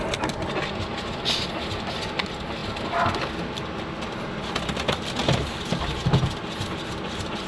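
Pet grooming blower running steadily: a rush of air over a steady motor hum, with scattered light clicks.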